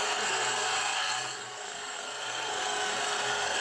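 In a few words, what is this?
milling machine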